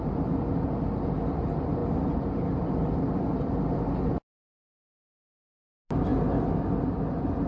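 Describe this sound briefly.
Steady jet airliner cabin noise: the low drone of the engines and the airflow heard inside the passenger cabin in flight.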